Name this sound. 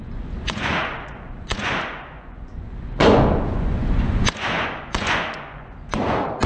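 carbine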